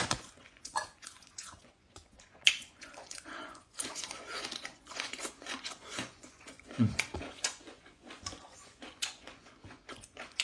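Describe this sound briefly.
Eating by hand: chewing and lip smacks with fingers scraping rice on a plate, in a run of small clicks.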